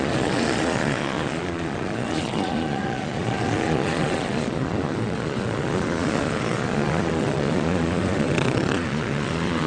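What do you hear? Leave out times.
Several dirt-bike engines racing together, their pitches rising and falling over one another as the bikes accelerate, back off and pass.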